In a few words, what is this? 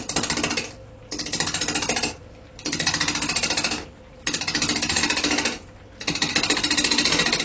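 wood lathe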